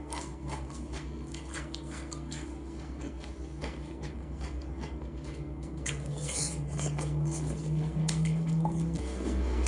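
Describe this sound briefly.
Wooden chopsticks clicking and tapping against a ceramic plate and a plastic sauce cup, with chewing of grilled pork sausage, over a steady low hum.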